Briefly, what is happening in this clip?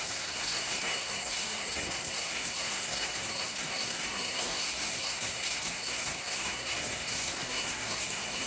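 Estes EST/P24 24-head aerosol can leak tester running: a steady clatter of empty aerosol cans rattling along the conveyor and through the testing heads.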